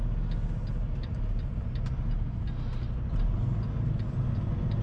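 Semi truck's diesel engine running, a steady low rumble heard from inside the cab as the truck rolls slowly, growing a little louder from about three and a half seconds in.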